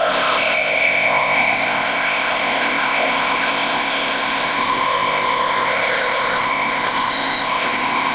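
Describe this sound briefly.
Battery-powered electric chainsaw cutting through a log, its motor giving a steady whine.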